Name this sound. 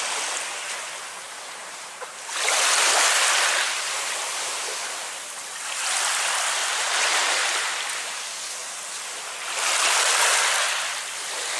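waves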